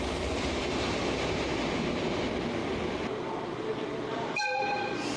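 DE10 diesel-hydraulic locomotive moving past close by, with a deep engine rumble. Near the end, a brief loud tone with several pitches sounds for about half a second.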